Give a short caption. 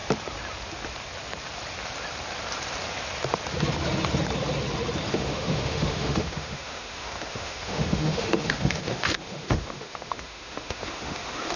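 Electric motors and gear drivetrains of RC crawlers whining in short bursts, several times, as they are throttled along a rough trail. A steady hiss with scattered ticks runs underneath.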